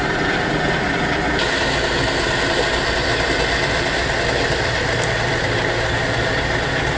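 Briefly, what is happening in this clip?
HO-scale model diesel locomotive and log train running, with a steady engine-like drone.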